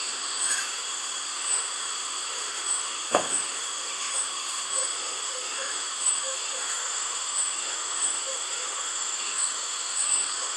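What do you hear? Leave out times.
A chorus of insects such as crickets trilling steadily at a high pitch.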